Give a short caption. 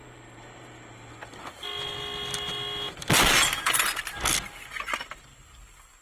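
Car cabin hum.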